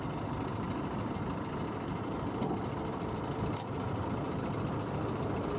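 Heavy lorry's diesel engine running steadily under load on a muddy ramp, with two short clicks about a second apart midway through.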